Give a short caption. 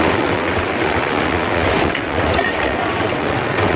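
Competition foosball table in play: the hard ball knocking against the plastic players and the table walls, and the rods clacking, as a run of sharp knocks of varied loudness.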